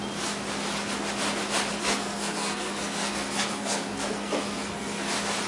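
A slick, a wide timber-framing chisel, paring shavings off the face of a wet green white pine tenon: a quick, irregular series of short scraping strokes, several a second.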